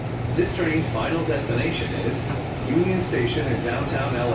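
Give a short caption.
Interior of a moving Breda P2550 light-rail car as it pulls away from a station.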